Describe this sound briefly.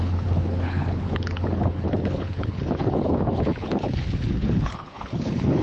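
Wind buffeting the microphone, with crunching steps in dry sand.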